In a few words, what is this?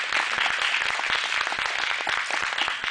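crowd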